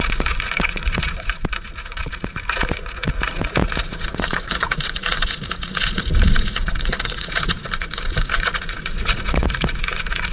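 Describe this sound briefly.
Underwater sound during a free dive: a steady crackle of sharp little clicks over an even wash of water noise.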